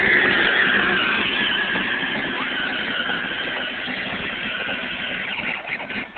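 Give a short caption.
A motor vehicle's sound with a whining tone that glides up and down.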